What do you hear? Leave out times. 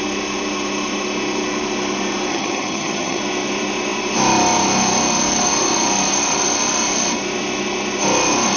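Hercus PC 200 small CNC lathe running at 2000 RPM with a steady machine hum, cutting aluminium.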